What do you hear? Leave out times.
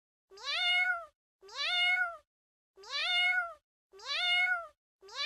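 A cat meowing.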